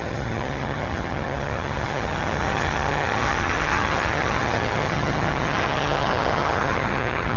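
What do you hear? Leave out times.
Road traffic passing.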